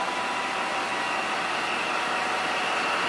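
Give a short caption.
Diesel locomotive running close by, a steady engine noise with high whining tones that drift slowly down in pitch.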